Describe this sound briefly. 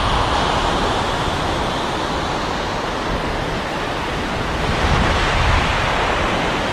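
Steady rush of water from the Skógá river's cascades.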